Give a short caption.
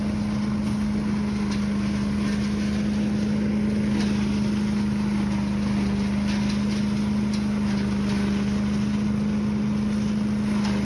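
29 HP Scag leaf loader running at full throttle, a steady pitched engine-and-fan drone with air rushing in through the intake hose as it sucks up leaves.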